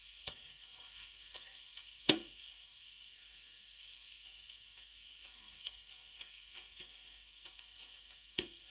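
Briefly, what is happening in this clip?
Dye bath in a large pot giving a faint, steady fizzing hiss that slowly dies down, with scattered small pops and clicks.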